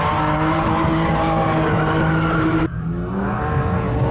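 Drift car engine held at high revs with tyres squealing, which cuts off abruptly about three seconds in as different audio takes over.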